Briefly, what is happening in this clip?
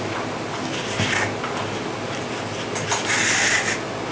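Plastic cartridge tray full of brass rifle cartridges being handled on a mat: soft rustling and light clicks.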